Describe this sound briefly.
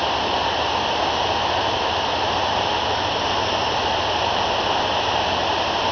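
Steady, loud rush of water pouring over a low dam spillway into the river below.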